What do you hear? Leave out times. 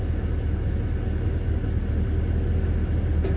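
A steady low engine rumble with an even hiss above it.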